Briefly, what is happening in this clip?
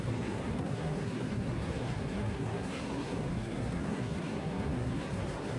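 Freight train of tank cars rolling past, a steady loud rush of wheels on rail.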